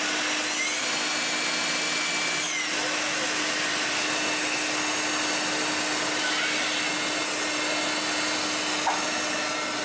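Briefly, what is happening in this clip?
1999 Tornos Deco 26 CNC Swiss-type lathe running a machining cycle: a steady wash of machine and coolant-spray noise.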